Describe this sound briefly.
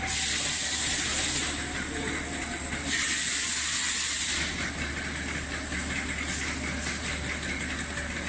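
Class 37 diesel locomotive's English Electric V12 engine shutting down: its low rumble runs on with a faint falling whine.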